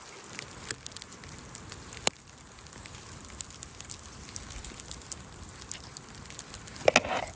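Campfire crackling, with scattered sharp pops over a steady hiss. Near the end comes a brief clatter, a knife being set down on a camp plate.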